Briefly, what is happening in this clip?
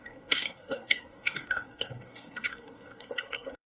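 Wire whisk beating a thin gram flour and semolina batter in a bowl: light, irregular clicks and taps of the wires against the bowl.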